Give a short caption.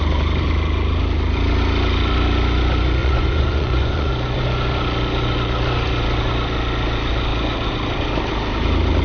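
Engine of a vehicle driving along a mountain road, running steadily with a low drone whose note shifts a couple of times.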